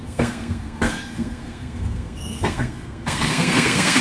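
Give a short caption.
Indian Railways passenger train running, heard from its open doorway: a few sharp wheel clicks over rail joints.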